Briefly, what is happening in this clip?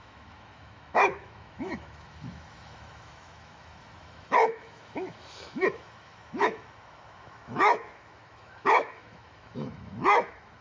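Boxer dog barking at a wheelbarrow tyre: about seven loud single barks at uneven intervals.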